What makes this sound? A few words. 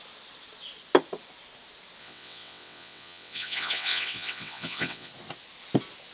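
pouring water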